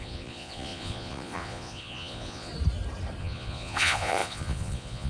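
Outdoor pond-side ambience: faint birds chirping and a low wind rumble on the microphone that picks up about two and a half seconds in, with a short burst of noise a little past four seconds.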